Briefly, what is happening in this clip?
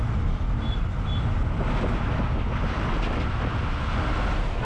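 Diesel bus under way, heard from inside the cabin at the front: steady engine rumble mixed with road and traffic noise.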